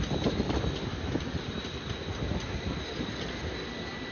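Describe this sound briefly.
Miniature passenger train of a 381 mm-gauge park railway, hauled by a small Krauss steam locomotive, rolling past.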